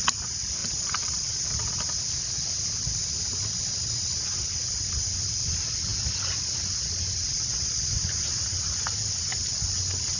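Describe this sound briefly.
Steady high-pitched drone of forest insects with a low rumble underneath.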